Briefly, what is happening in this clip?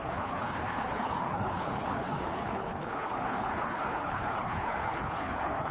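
Continuous motorway traffic heard from a bridge above.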